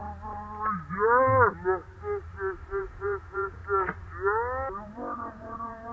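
A person's high-pitched rhythmic vocal cues: short repeated notes at about three a second, with a long call that rises and falls in pitch about a second in and another about four seconds in.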